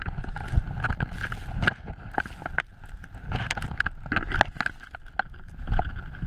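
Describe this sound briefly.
Skis running and turning through deep powder snow, picked up by an action camera worn by the skier: continuous rushing noise broken by irregular thumps and scrapes of skis, poles and snow against the camera.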